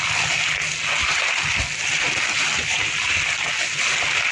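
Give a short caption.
A hand in a plastic bag squeezing and kneading a wet mixture of raw minced beef, egg and onion in a steel bowl: irregular wet squelching with plastic crinkling.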